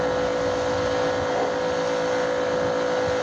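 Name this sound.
pressure washer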